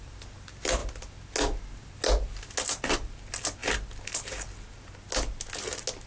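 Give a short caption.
Hands squeezing, folding and stretching thick slime made from clear slime mixed with eyeshadow, giving irregular sharp pops and crackles as air pockets are pressed out, some in quick clusters.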